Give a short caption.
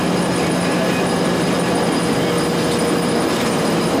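Inside a 2002 Blue Bird CS transit bus cruising at highway speed: the Cummins ISC inline-six diesel runs at a steady drone over continuous road and tyre noise.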